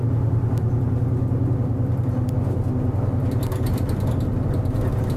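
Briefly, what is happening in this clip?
Nissan Diesel KL-JP252NAN city bus under way.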